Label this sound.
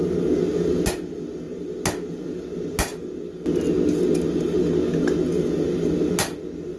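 hammer on anvil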